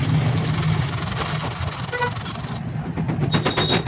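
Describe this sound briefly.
Small stiff-bristled brush scrubbing the worn surface of a separated white sneaker sole.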